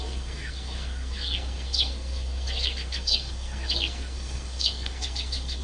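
Small birds chirping: a running string of short, quick downward-sweeping chirps, several a second, over a steady low hum.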